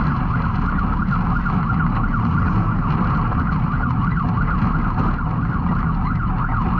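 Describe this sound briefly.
Can-Am Maverick X3 side-by-side's turbocharged three-cylinder engine running hard and steadily under race load, with a high whine over a low rumble.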